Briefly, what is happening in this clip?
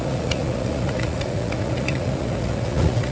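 Steady low mechanical hum, with light scattered clicks and taps from hands handling the engine's plastic timing chain guide.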